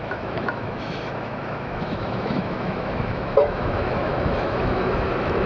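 Single-cylinder Honda Click 125i scooter engine running steadily at low speed over a rough dirt road, with wind on the microphone. A single sharp click about three seconds in.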